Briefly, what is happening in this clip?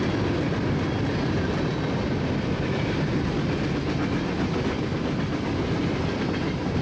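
Freight cars of a BNSF train (boxcars, covered hoppers, tank cars) rolling past at track speed: the steady rumble and rattle of steel wheels on rail and the cars' running gear, at an even level throughout.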